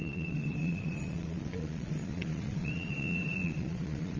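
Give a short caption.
Steady low rumble of vehicle engines, with two long, high, slightly falling whistle tones.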